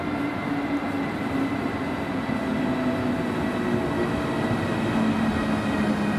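Siemens Vectron electric locomotive arriving at a platform and passing close with its coaches, growing steadily louder. Its traction equipment gives steady whining tones that fall slightly in pitch.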